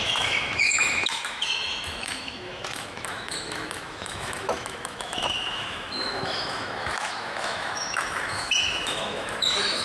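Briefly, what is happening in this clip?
Table tennis balls ticking on tables and bats, many short irregular pings at differing pitches overlapping throughout, with indistinct voices in the background.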